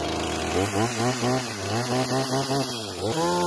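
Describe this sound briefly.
Husqvarna 450 Rancher chainsaw with a 50 cc two-stroke engine, revved a few times.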